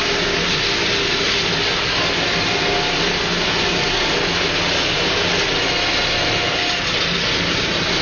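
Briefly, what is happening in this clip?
Valtra 6800 Twintrac tractor's diesel engine running steadily under load while driving a 3-metre pasture topper that is cutting tall grass, heard from inside the cab as one continuous, even drone.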